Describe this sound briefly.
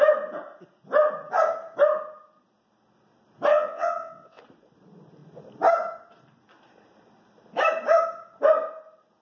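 Small dog barking during play.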